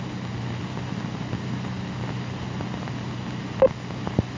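Steady hiss and low hum of an old 1950s film soundtrack with no programme sound on it yet, broken by a sharp pop about four seconds in and two fainter clicks after it.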